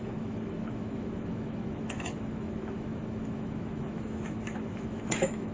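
A few faint paired clicks from a hot glue gun being worked against a painted wooden block, then a sharper double knock near the end as the glue gun is set down on the table, over a faint steady hum.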